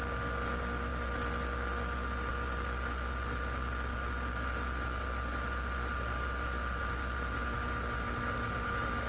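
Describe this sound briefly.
Laydown enduro racing kart's engine heard on board, running flat out at a steady high speed, its pitch holding constant with no lifts or shifts, over a heavy low rumble.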